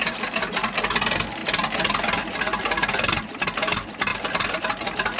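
AEC Matador's six-cylinder diesel engine idling at tick over just after a cold start, running steadily.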